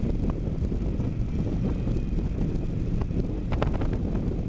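Kawasaki Vulcan 900 Classic V-twin motorcycle riding along at road speed, engine running steadily under heavy wind buffeting on the microphone. A few faint clicks come near the end.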